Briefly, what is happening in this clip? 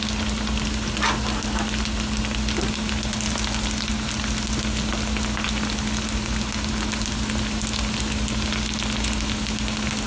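Rice kubba frying in hot oil in a pan: a steady sizzle full of irregular crackles and pops, over a faint steady hum.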